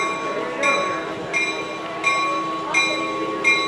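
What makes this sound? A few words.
locomotive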